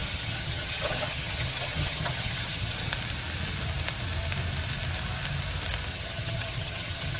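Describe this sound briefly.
Chopped food sizzling steadily in an aluminium pot.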